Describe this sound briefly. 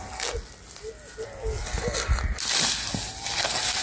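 Dry, ripe wheat stalks crackling and rustling as they are grabbed and cut by hand with a sickle.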